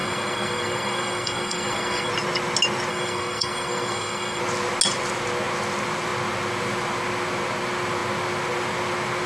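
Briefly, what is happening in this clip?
Glass Erlenmeyer flask being swirled beneath a burette, giving a few scattered sharp clinks and taps of glass.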